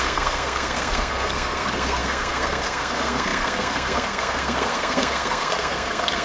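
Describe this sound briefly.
Shallow mountain stream running over rocks beside the microphone: a steady, even rush of water.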